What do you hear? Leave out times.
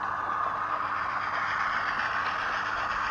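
Large-scale garden railway model of a blue LNER A4 streamlined locomotive hauling coaches along outdoor track: a steady rushing rattle of wheels on rail, slowly fading.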